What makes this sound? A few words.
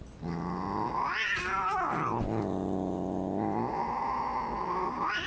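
cat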